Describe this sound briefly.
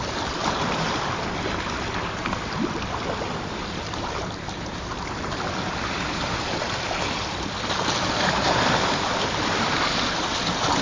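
Ocean surf washing and breaking against the stone blocks of a jetty.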